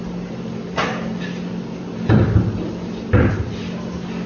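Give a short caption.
Palms knocking an MDF cabinet top panel up into a tight press fit.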